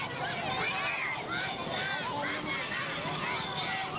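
A crowd of children's voices talking and calling out at once, high-pitched and overlapping, without letup.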